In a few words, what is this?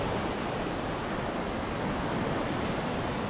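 ocean surf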